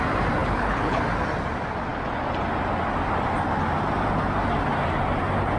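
Steady city road traffic: cars and other vehicles passing on a busy street, a continuous low rumble.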